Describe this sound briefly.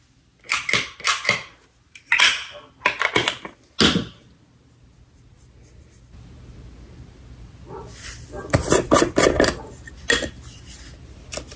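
Makeup containers being handled.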